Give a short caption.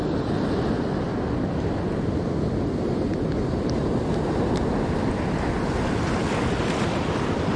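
Ocean surf breaking and washing in foam over a rocky shore, with wind on the microphone.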